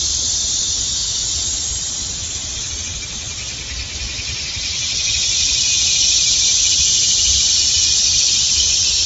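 Insect chorus: a high, steady buzzing from the woods that dips about three and a half seconds in, swells again a second later and fades out near the end.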